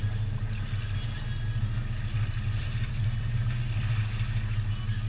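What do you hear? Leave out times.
Boat's outboard motors running steadily at low speed, an even low hum.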